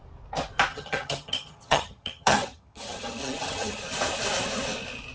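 A few clicks and knocks as the driver and screw are set against the fridge frame, then about three seconds in a cordless driver runs steadily, driving a 2-inch deck screw through a pre-drilled hole into the wood above the fridge.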